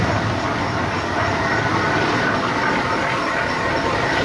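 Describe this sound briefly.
Ore ball mill running, grinding screened ore with water.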